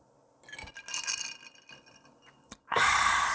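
A loud, harsh breath out after a swallow of whisky, starting suddenly about two and a half seconds in and fading over about a second. It follows a softer scraping sound about half a second in.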